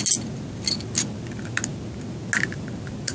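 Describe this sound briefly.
Plastic Lego bricks clicking and clattering as they are handled and pressed together: irregular sharp clicks, some in quick clusters, over a steady low hum.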